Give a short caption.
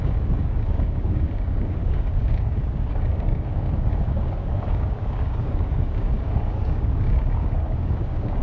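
A car driving over cobblestone paving: a steady low rumble from the tyres, with wind buffeting the camera's microphone and a few faint ticks along the way.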